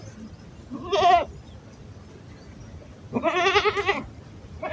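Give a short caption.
Goat bleating: about nine quavering calls, a couple of them drawn out.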